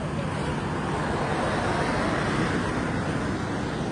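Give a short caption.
Car engines idling in a queue with street traffic noise: a steady low engine hum.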